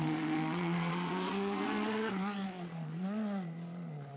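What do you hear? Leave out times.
Rally car engine revving hard as it drives past.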